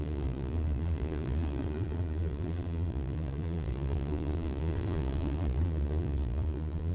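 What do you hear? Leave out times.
Union Pacific manifest freight train's cars passing close at speed: a steady, loud rolling rumble of steel wheels on rail that never lets up.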